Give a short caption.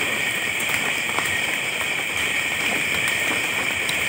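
Night insect chorus: a steady high-pitched shrill drone, with a few faint ticks.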